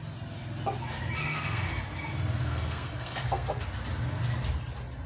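Chickens clucking in short calls over a low steady hum, with a few faint knocks.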